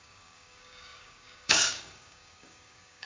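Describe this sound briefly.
Light clicks of wires and battery contacts.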